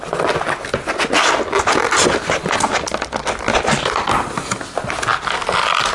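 Stiff plastic blister packaging crinkling, with irregular clicks and snaps, as a multimeter is worked free of it by hand.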